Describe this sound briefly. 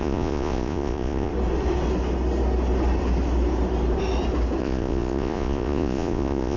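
Cars of a Norfolk Southern intermodal freight train, truck trailers and containers on flatcars, rolling past close by: a steady, loud rumble of steel wheels on rail with clicking over the rail joints.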